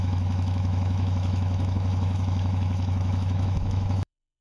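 Indmar Monsoon 350 5.7-litre V8 marine engine idling steadily while being run on propylene glycol antifreeze to winterize its cooling system, with the antifreeze splashing out of the exhaust. The sound cuts off suddenly about four seconds in.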